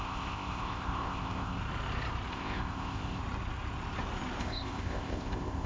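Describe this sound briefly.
Four-wheel-drive vehicle's engine running on an off-road track.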